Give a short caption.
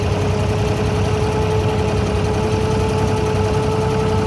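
Abra water taxi's diesel engine idling steadily with a low, even hum.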